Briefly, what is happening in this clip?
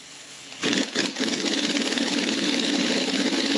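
Power tool running out Torx case bolts on an FW6AEL automatic transmission.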